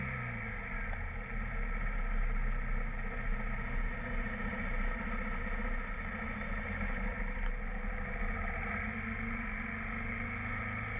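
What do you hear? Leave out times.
Suzuki GZ250 single-cylinder motorcycle engine running steadily while riding on the road, with wind rushing over the handlebar-mounted camera. The engine note shifts a couple of times with the throttle.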